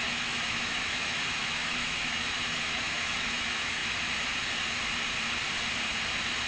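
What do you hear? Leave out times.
Cessna O-2A's two Continental IO-360 piston engines and propellers droning steadily in level cruise, with a constant rush of airflow over a wing-mounted camera.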